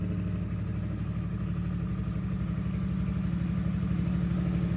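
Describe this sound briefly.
Harley-Davidson Sportster S's Revolution Max 1250 V-twin idling through a Two Brothers Racing (TBR) aftermarket exhaust, with a steady, even pulse.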